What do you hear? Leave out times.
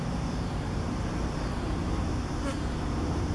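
Helicopter flying over, a steady low drone.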